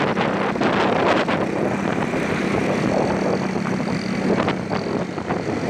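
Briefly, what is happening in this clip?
A vehicle's engine runs steadily while driving in traffic, with the rush of road noise.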